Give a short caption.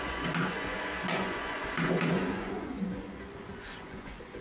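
Several short, sharp knocks and clicks at irregular intervals, from handling equipment, over a faint steady electrical hum.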